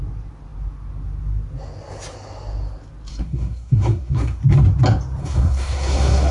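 Clicks and knocks of a sanding pad's shank being handled and fitted into a drill press chuck, clustered from about three and a half to five and a half seconds in, over a low steady hum.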